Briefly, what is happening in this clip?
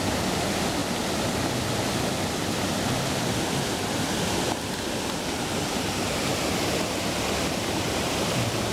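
A creek waterfall running, a steady rush of falling and churning water.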